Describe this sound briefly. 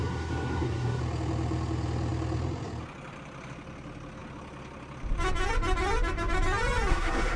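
Heavy truck engine sounds running in several segments that cut abruptly from one to the next.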